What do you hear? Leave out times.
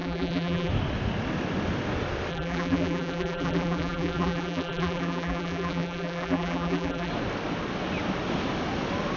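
Wind buffeting the microphone over the wash of sea surf, a steady rushing noise with a gusty low rumble.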